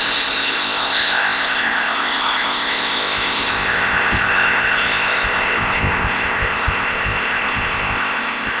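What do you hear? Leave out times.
Milwaukee M18BHG cordless heat gun running steadily, held on heat-shrink tubing: an even blower rush with faint constant whine tones.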